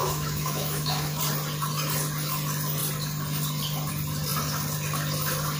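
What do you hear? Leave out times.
Aquarium water circulating: faint trickling and light splashing over a steady low hum from the tank's pump.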